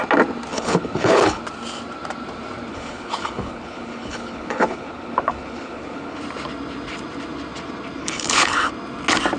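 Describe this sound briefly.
Sharp knocks on wood: a few scattered ones.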